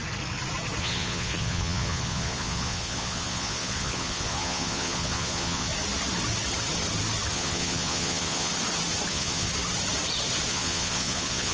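Shallow river water running over stones: a steady, even rush, with a few faint brief ticks.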